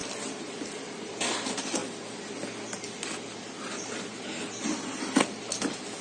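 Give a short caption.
Cardboard parcel being opened by hand: a utility knife slitting the packing tape.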